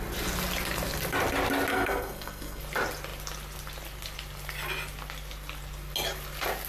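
Chopped onions and green chillies dropped into hot oil in a kadhai and sizzling, with a louder burst of sizzle about one and a half seconds in as they hit the oil. A few sharp metal clinks on the pan near the end.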